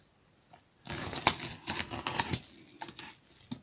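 Small box cutter scraping and slicing through the plastic wrap of a cardboard parcel: a scratchy, clicking scrape that starts about a second in and lasts about a second and a half, then a few fainter scratches.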